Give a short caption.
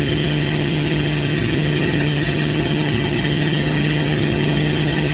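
Two-stroke chainsaw running steadily at an even pitch, with no rise or fall in speed.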